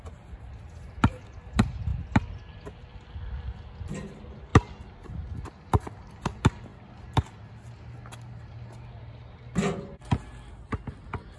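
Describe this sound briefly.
A basketball bouncing on a paved outdoor court in single, unevenly spaced bounces.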